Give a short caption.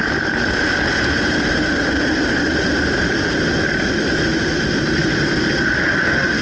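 Motorcycle riding steadily at speed, its engine drone mixed with rushing wind on a bike-mounted camera, holding an even high-pitched whine throughout.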